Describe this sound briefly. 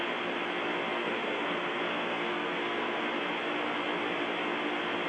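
Steady hiss of the Soyuz capsule's open crew audio channel during third-stage powered flight, with a faint steady hum beneath it. The hiss is cut off above a narrow band, as on a radio link.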